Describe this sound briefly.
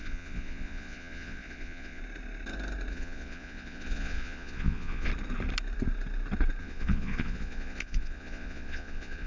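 Dirt bike engine running with the throttle rising and falling as it climbs a rocky trail, with several sharp knocks from the bike striking rocks.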